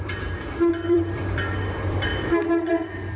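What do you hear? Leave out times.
MBTA commuter train's diesel locomotive approaching.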